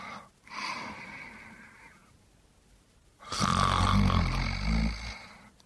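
A person snoring: a faint breath about a second in, then one loud, low-pitched snore lasting about two seconds.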